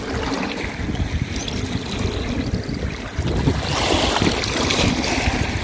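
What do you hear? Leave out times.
Small waves lapping and washing over shingle at the water's edge in uneven surges.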